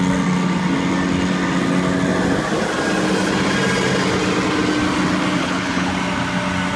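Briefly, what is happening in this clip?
Three-cylinder turbo diesel engine of a modified Cub Cadet garden pulling tractor running hard under load as it drags a weight-transfer sled.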